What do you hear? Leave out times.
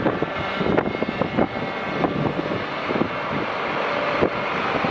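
Case IH MX200 tractor's diesel engine running steadily, heard up close, with a steady whine over it and scattered light clicks.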